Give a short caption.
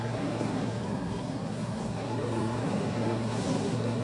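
A steady mechanical hum of a running motor or engine, one even droning pitch with its overtones and no changes in speed.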